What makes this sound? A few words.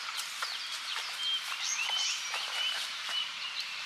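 outdoor ambience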